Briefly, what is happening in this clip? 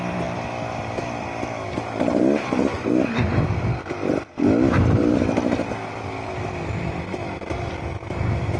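Beta Xtrainer 300 two-stroke single-cylinder dirt bike engine being ridden, revs rising and falling constantly with the throttle.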